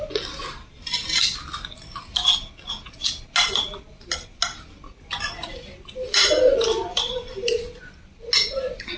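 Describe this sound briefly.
Metal spoon scraping and clinking against a ceramic plate of fried rice in a series of short, irregular strokes, with chewing between scoops.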